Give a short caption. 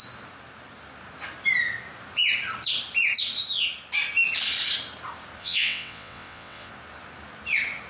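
Chopi blackbird singing.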